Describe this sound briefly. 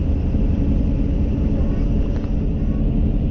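City bus under way: steady low engine and road rumble.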